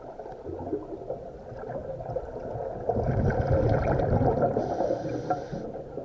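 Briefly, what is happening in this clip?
Scuba regulator breathing recorded underwater.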